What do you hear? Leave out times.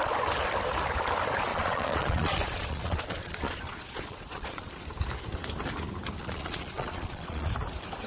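Bicycle rolling over a rough, puddled dirt track: tyre crunch with frequent rattles and knocks from the bike.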